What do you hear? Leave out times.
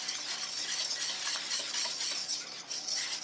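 A wire balloon whisk beating eggs and sugar in a stainless steel bowl: a fast, continuous scraping and clicking of the wires against the metal that starts abruptly. The mixture is being whisked until pale.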